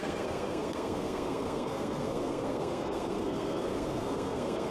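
Steady rushing of a swift river current, with wind.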